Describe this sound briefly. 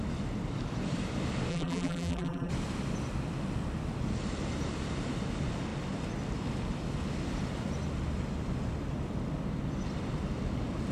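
Wind buffeting the microphone over the steady low drone of a general cargo ship's engine.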